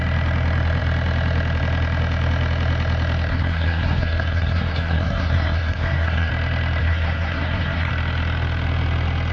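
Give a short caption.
A 24-volt diesel generator of about 16 kVA running steadily.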